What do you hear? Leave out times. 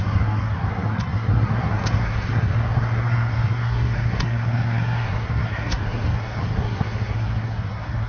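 15-inch subwoofer in a wooden ported box playing a steady low bass note with a hiss of rushing air, and a few sharp ticks scattered through it.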